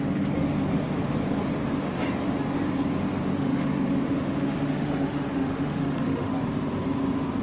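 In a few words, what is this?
metro train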